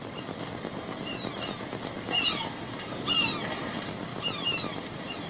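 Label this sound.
animal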